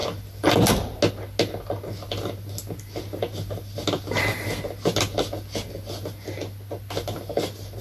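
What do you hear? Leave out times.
Hand screwdriver clicking and rattling as a screw is driven by hand through a wooden ceiling batten.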